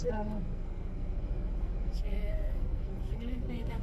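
Steady low rumble of a Fiat Egea Cross with a 1.6 Multijet diesel engine, heard inside the car's cabin.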